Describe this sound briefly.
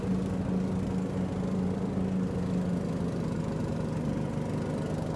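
Riding lawn mower's engine running steadily while cutting tall, overgrown grass.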